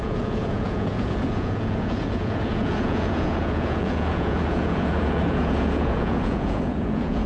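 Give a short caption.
Kalka–Shimla narrow-gauge toy train running, with a steady loud rumble and clatter of the coaches on the rails.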